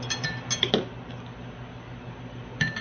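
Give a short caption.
Metal spoon clinking against a glass mixing bowl.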